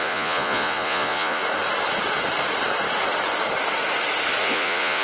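Butane blowtorch flame hissing steadily as it heats the surface of a cast lead patch, cutting off suddenly near the end.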